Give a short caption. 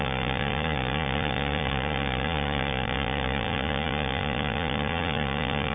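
Steady, unchanging hum made of several fixed tones over a low drone, with no blast, rumble or other sudden sound.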